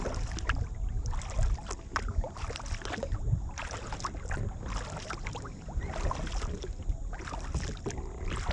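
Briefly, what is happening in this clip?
Double-bladed kayak paddle dipping and pulling through river water in regular, evenly paced strokes, each with a splash.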